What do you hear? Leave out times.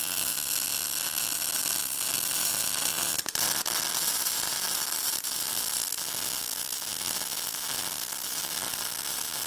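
Wire-feed arc welding on steel brackets: the welding arc gives a steady hiss.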